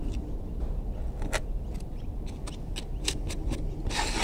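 Small hand carving chisel paring into wood, giving faint scattered clicks and scrapes as chips break away. Near the end comes a short rustling swipe as a hand brushes across the board.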